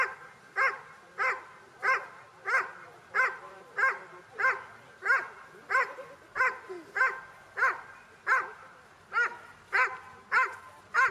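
Dobermann barking at a sleeve-holding protection helper, the hold-and-bark of IPO protection work. The barks come in a steady, even rhythm of about three every two seconds.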